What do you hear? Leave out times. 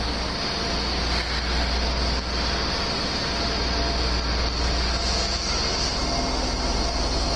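Toei Ōedo Line subway train at an underground platform: a steady heavy low rumble.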